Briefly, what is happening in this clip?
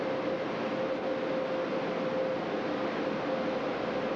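Dryer blowers of a Mark VII Aquajet GT-98 in-bay car wash running steadily: a constant rush of air with a steady hum.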